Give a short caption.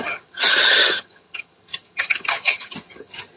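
LEGO bricks clicking and rattling as small plastic pieces are handled and pressed onto an assembly, in quick irregular runs of sharp clicks.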